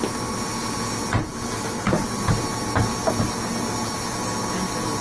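Soba front-loading washing machine on the final 500 rpm spin of its wool programme: a steady motor and drum hum. A handful of sharp knocks come around the middle.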